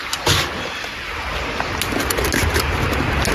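A plastic water bottle being handled: a few light, separate clicks and crackles of thin plastic.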